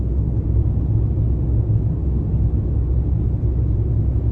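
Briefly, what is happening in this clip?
Steady low rumble of a car driving on a snow-covered highway, heard from inside the cabin: tyre and road noise with engine hum.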